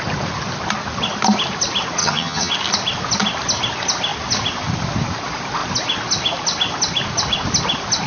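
A high, regular chirping call, about three chirps a second, in two runs with a pause about halfway, over a low wind rumble. A few sharp clicks or slaps about half a second in, again half a second later and near the middle, as a live eel is handled over a plastic bucket.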